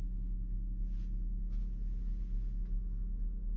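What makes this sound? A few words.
truck engine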